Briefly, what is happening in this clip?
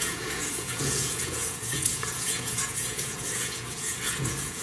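Silicone pastry brush rubbing olive oil over the surface of a frying pan, faint soft brushing strokes with small irregular scrapes, as the pan is greased before the pancake batter goes in.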